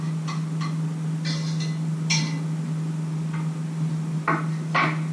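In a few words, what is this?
cookware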